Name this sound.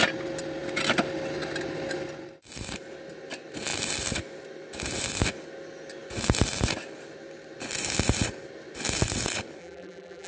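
welding arc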